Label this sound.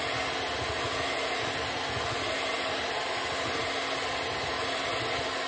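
hand mixer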